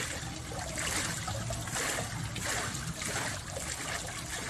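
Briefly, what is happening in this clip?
Water trickling and splashing at a small wooden waterwheel: a thin stream pours onto the wheel and water spills off its paddles into a shallow pool. It runs steadily.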